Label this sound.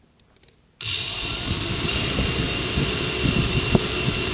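drone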